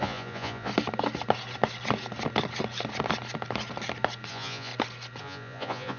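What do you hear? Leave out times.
Slime being stirred and worked in a clear plastic tub: a quick, irregular run of clicks, taps and scrapes against the plastic, over a steady low hum.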